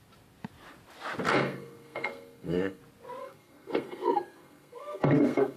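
A few light knocks and clicks of kitchen containers being handled: a stew pot with a glass lid and a glass bowl. The sharpest knock comes near the end. A man's brief mutters and a 'yeah' are heard among them.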